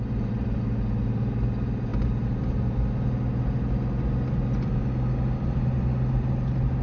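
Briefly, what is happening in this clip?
In-cab sound of a 1995 Nissan Pathfinder WD21 on the road.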